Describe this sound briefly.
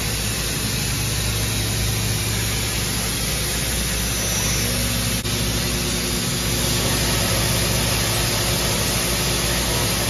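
A 5-axis CNC machining center running while it mills a mold core with a small end mill: a steady machine hum with a hiss and a few steady low tones.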